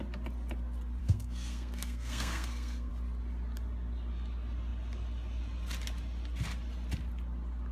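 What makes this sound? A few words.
hum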